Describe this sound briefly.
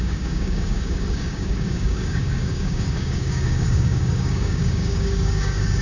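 Freight train rolling through a grade crossing, heard from inside a car: a steady low rumble of the freight cars on the rails.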